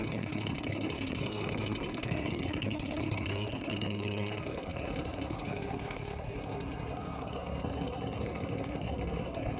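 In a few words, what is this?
leaf blower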